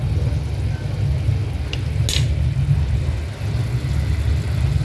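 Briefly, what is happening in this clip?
Watermelon rind pieces simmering in boiling sugar syrup in a pan, with a bubbling, sizzling hiss and a few sharp knocks of a spoon against the pan.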